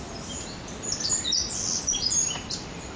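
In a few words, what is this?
bird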